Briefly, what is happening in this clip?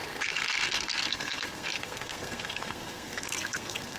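Water pouring and trickling, with irregular small clicks and splashes.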